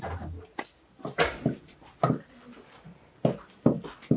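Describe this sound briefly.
Wooden stirring stick working thick mashed beans in a pot.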